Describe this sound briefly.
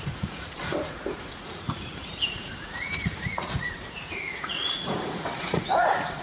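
Scattered short bird chirps, with sharp knocks of sun-dried mud bricks being set down on a stack.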